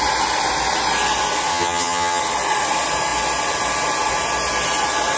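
Handheld blow dryer running steadily: a rush of air with a constant motor whine. A faint click about two seconds in.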